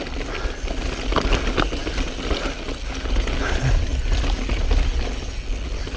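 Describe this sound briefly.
Mountain bike descending rocky singletrack: steady low wind rumble over the camera microphone, with scattered knocks and clatter from the tyres and the 2016 Specialized Stumpjumper S-Works full-suspension bike rattling over rock.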